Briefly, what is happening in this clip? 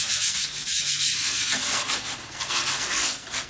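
Sandpaper rubbed by hand over a dried cement flower pot, in quick scratchy back-and-forth strokes that smooth its rough surface before painting. The strokes ease off briefly now and then.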